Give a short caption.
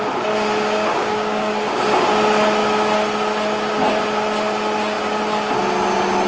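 Stepper motors of an MPCNC gantry machine, driven from a RAMPS 1.4 board, moving the head around the table.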